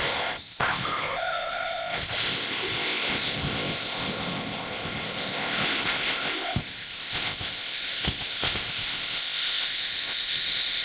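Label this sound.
compressed air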